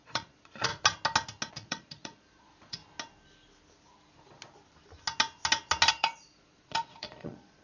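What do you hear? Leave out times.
Sharp metallic clicks and clinks in irregular clusters, with quiet gaps between, as the camshaft and its gear are handled and set into a Briggs & Stratton engine's aluminium crankcase.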